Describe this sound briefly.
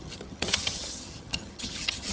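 A sheet of paper being folded by hand into a paper airplane: fingers rubbing and creasing the folds, making repeated papery swishes with sharp crackles and taps.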